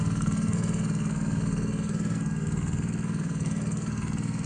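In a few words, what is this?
hand tractor engine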